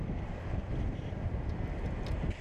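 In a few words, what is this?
longboard slide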